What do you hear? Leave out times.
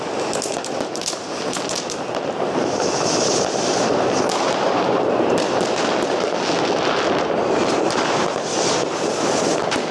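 New Year's Eve fireworks: a dense, continuous barrage of firecracker bangs and crackling rockets.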